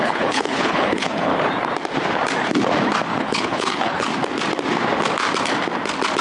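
Many fireworks and firecrackers going off at once: a dense, unbroken crackle of sharp bangs and pops, several a second, over a steady din.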